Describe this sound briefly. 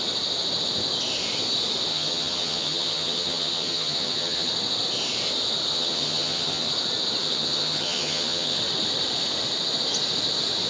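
Tropical rainforest insect chorus: a steady, loud, high-pitched drone.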